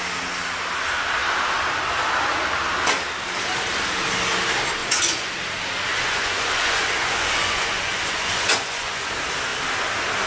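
Manual sheet-metal bending brake being worked on a strip of thin painted sheet steel: a handful of sharp metallic clicks and clanks, a few seconds apart, over a steady background hiss.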